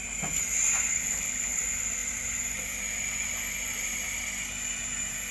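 Refrigerant gas hissing steadily through a manifold gauge valve and charging hose, swelling about half a second in as the valve is opened: the low-side charge being set to 15 PSI.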